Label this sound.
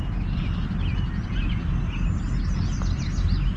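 wind and birds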